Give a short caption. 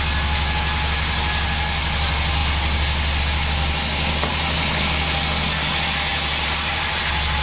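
Homemade band sawmill running steadily as a mahogany log is fed through the blade, with a low drone from its drive and a thin high whine on top.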